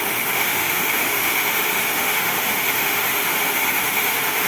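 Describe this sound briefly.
Band sawmill and its diesel drive engine running steadily at constant speed with no cut under way, a loud even mechanical drone.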